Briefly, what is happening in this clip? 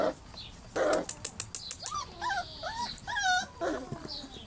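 Dobermann puppies whimpering.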